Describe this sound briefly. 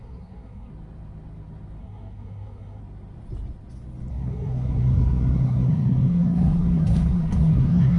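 Kenworth semi-truck's diesel engine heard through straight exhaust pipes.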